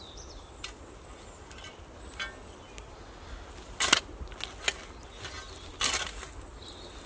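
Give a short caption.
A spade cutting into dead bracken and the forest floor.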